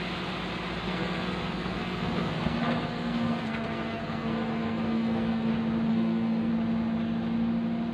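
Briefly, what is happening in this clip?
Excavator's diesel engine and hydraulics running under load, heard from inside the cab. A higher hum comes and goes in stretches as the boom and bucket are worked, with a few light knocks.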